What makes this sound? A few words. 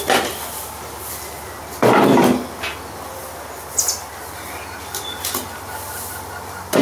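firewood logs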